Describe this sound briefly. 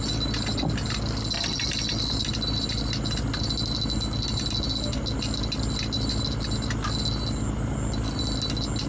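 A steady low engine-like hum.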